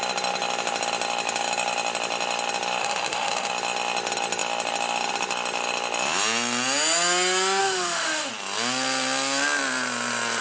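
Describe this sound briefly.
Moki 61 LS two-stroke glow engine with a 12x6 prop running on a test stand on its first run. It runs slowly at about 3,500 rpm.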